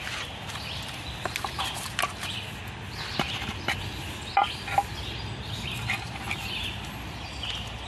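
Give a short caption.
A metal sardine tin tapped and scraped against a board as bait is emptied out, a few sharp clicks scattered through.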